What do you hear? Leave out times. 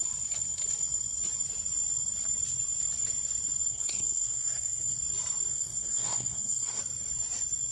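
Steady, high-pitched chorus of insects trilling without a break.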